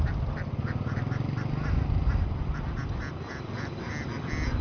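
A flock of domestic ducks quacking, many short calls in quick succession and overlapping, over a steady low rumble.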